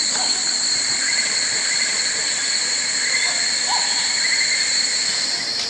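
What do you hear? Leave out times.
Tropical rainforest insect chorus: a steady high-pitched drone with a lower, rhythmically pulsing trill repeating throughout.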